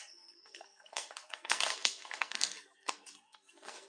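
Plastic baby-wipes packet crinkling and rustling in irregular bursts as it is waved and pushed about, loudest about two seconds in.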